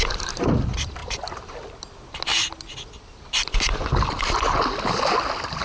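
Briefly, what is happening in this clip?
Scattered sharp knocks and thumps of handling on an aluminum fishing boat and a hand-held camera, with light water splashing as a hooked salmon is brought to the landing net.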